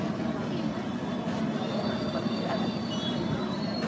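Ram ladoo fritters frying in a large wok of hot oil over a stall burner: a steady rumbling sizzle, with crowd voices behind it. A faint thin high whine comes in about two seconds in.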